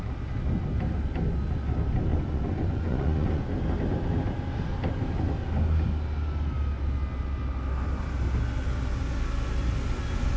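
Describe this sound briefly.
Open-top Moke car driving: a steady low engine and road rumble with a faint whine that rises and falls in pitch.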